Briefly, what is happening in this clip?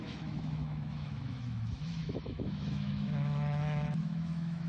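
Rally car engines revving hard as the cars drive through a stage, with several bursts of high revs and gear changes and a steady low engine drone underneath.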